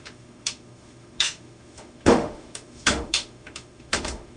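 Metal clicks and knocks of an AR-15's upper and lower receivers being fitted together and the takedown pins pushed home: a string of about a dozen sharp, irregularly spaced clicks, the heaviest knocks coming between about two and four seconds in.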